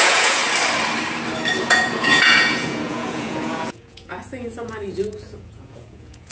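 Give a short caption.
Corded electric chipping hammer with a chisel bit hammering up ceramic floor tile and the thinset beneath it. It runs loud and continuously.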